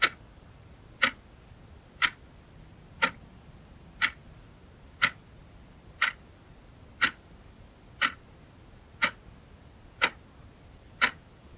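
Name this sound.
clock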